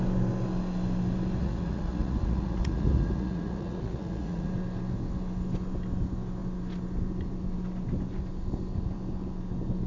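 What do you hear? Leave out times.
A sailing yacht's engine running steadily at low speed while motoring, a constant hum under wind rumble on the microphone.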